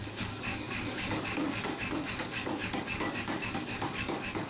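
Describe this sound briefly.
Power hammer striking a hot, twisted iron bar in rapid, even blows, forging it back to a square section.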